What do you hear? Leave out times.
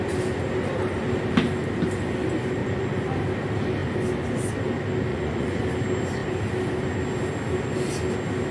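Steady hum of a Moskva-2020 metro train standing at a station with its doors open.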